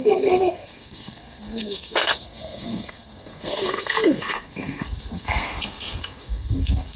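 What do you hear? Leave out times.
Insects chirring in a steady, high-pitched drone, with faint voices and some low rumbling underneath.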